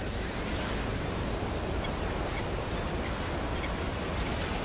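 Ocean surf: a steady, continuous wash of breaking waves with no single crash standing out.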